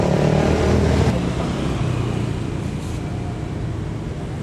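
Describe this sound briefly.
Boeing 737-900ER's CFM56 turbofan engines running at taxi power as the airliner rolls past.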